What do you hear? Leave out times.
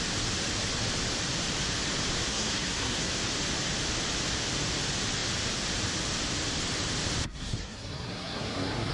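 Steady, loud rush of a waterfall and a fast-flowing stream.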